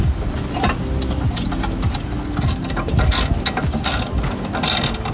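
Ratchet wrench clicking in short runs as the 17 mm caliper bracket bolts are run in on a car's rear disc brake, with light metal clinks of tool on bracket.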